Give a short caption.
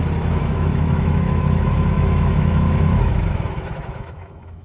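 Wood-Mizer LX55 portable band sawmill running loud and steady as its blade cuts a slab from a cypress log.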